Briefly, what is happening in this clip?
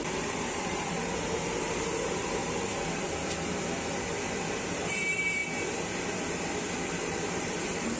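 A steady rushing noise from gas stove burners under large aluminium cooking pots, with scattered clinks of metal spoons against the pots.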